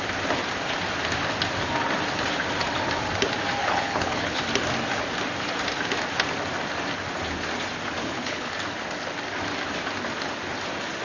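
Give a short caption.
Steady heavy rain falling on streets and buildings, a constant hiss with scattered sharp drop hits close by.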